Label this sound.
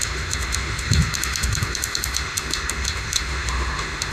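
keyboard switch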